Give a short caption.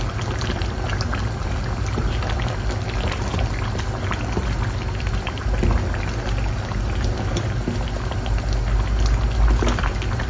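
Pot of chicken pieces simmering in their liquid, bubbling steadily, with a few knocks and scrapes of a wooden spatula stirring in the spices.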